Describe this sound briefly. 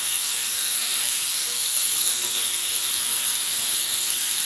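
Design Technology ultrasonic parts cleaner running with a steady high hiss as it cleans carburetor parts in its heated solution.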